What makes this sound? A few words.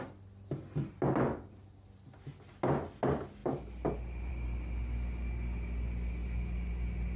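wooden knocks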